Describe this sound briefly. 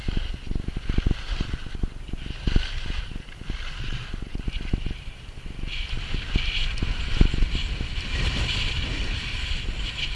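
Wind buffeting the microphone of a camera worn by a skier going downhill, a gusty low rumble, over the steady hiss and scrape of skis running on snow.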